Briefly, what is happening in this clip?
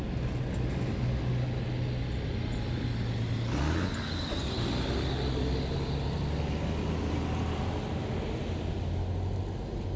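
Farm tractors, among them green John Deere tractors, driving past one after another on a tarmac lane, their diesel engines running steadily and the engine note shifting as each one passes, with tyre noise on the road.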